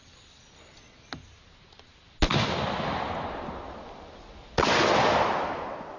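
Zeus .72-calibre big-bore PCP air rifle, tethered to an air tank, firing a shotgun load of number 8 shot in a Federal wad: a sharp, loud report about two seconds in, followed by a hissing tail, then a second report about two and a half seconds later that fades out over a second or more.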